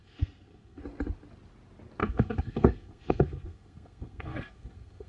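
Handling noise from a compact camera and its tabletop tripod being moved and adjusted: a few single taps, then a quick cluster of clicks and knocks about one and a half to three seconds in, and one more knock near the end.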